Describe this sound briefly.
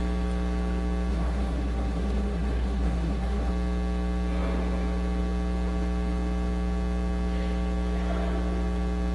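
Steady electrical mains hum, made of several unchanging tones.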